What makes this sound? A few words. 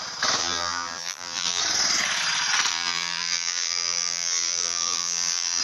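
motorcycle engine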